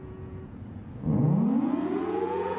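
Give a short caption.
Federal Signal Thunderbolt 1000T rotating outdoor warning siren sounding the attack signal.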